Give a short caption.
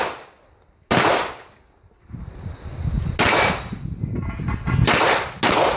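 Competition pistol fire.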